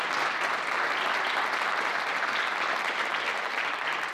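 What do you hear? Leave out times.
Concert audience applauding steadily after an orchestral piece.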